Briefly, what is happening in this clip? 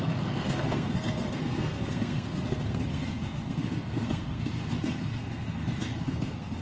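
7¼ inch gauge miniature steam locomotive and its passenger cars running past with many small clicks.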